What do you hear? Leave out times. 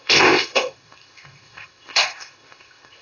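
A metal spoon clinking and scraping against a ceramic plate while scooping rice and stir-fry, with softer chewing and small clicks between.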